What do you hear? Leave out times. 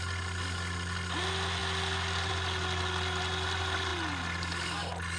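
Electric motors of a Huina 1593 RC excavator whining under a steady low hum.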